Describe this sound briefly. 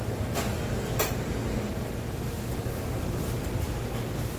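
Steady low mechanical hum of a busy street-food stall kitchen.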